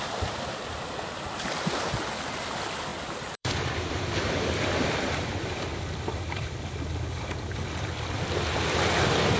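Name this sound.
waves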